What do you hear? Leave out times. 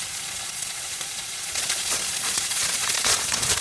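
Fish fillets, which look like salmon, sizzling on foil in a frying pan over a portable gas cassette stove, a steady frying hiss with occasional light clicks. The hiss changes abruptly several times.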